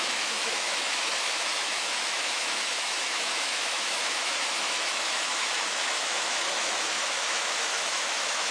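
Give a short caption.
Steady, unbroken rush of a waterfall pouring over rocks into a pool and on down a rocky mountain stream.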